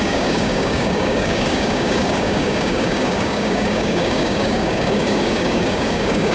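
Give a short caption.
A coal train's hopper cars rolling past on the rails: a steady, loud rumble and clatter of wheels over track joints, with a faint thin ringing tone over it.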